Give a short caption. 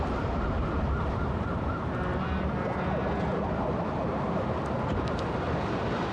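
Steady street traffic noise with a siren wailing, its pitch gliding up and down.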